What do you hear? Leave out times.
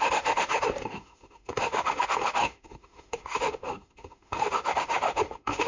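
A grey abrasive stone rubbed back and forth over the freshly cut edge of a plastic bucket lid's hole, deburring it: runs of short scratchy strokes, irregular, with pauses between them.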